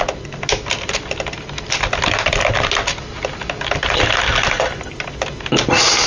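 Typing on a computer keyboard: a faint, irregular run of keystrokes, with one louder key strike near the end.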